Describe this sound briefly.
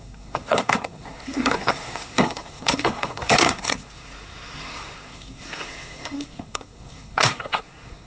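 A vinyl record and an old record player handled with a bare foot.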